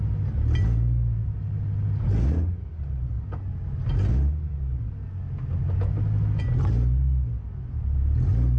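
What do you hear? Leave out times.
BMW E93 M3's 4.0-litre V8 driveline heard from beneath the car at low speed, the engine note rising and falling as throttle goes on and off.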